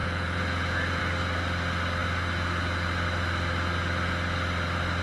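Cessna 150's four-cylinder Continental O-200 engine and propeller droning steadily in flight, heard inside the cabin.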